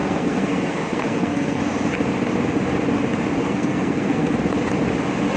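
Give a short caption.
Steady mechanical hum with a few faint clicks.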